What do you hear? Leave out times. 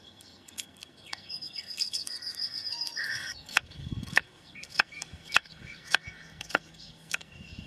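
A kitchen knife chopping red onion on a wooden chopping board.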